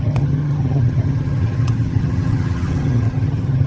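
A low droning rumble that swells to its loudest about halfway through and eases off near the end, with two faint clicks in the first two seconds.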